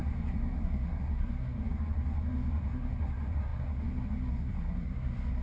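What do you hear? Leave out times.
Opel Astra GSi's engine idling steadily, heard from inside the cabin.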